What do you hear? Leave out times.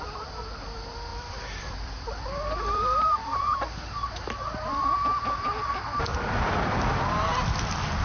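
Flock of hens clucking.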